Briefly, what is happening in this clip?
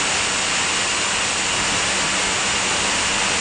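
Komatsu G36 36cc two-stroke chainsaw being pull-started: about five quick pulls on the starter cord.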